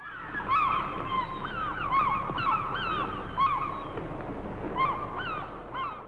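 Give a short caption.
Seagulls calling over a steady wash of noise.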